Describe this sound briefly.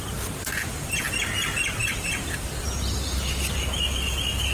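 Birds chirping over quiet outdoor ambience.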